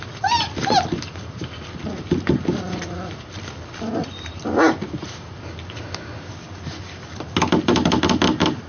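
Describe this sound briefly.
German Shepherd puppies playing together: scattered small whimpers and yips, with bursts of scuffling on crumpled paper bedding and thunks against the plastic pen.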